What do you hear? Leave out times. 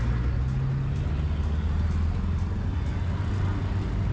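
Auto-rickshaw ride from inside: its small engine running steadily under a low rumble of road and traffic noise.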